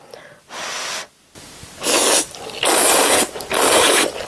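A person slurping Sichuan Chapagetti black-bean-sauce instant noodles: a short slurp about a second in, then three loud drawn-in slurps in quick succession in the second half.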